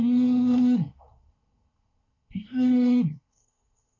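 A voice holding one steady note, twice, each time for about a second, the second starting about two and a half seconds in.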